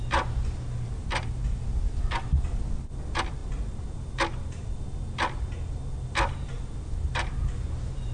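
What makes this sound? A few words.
clock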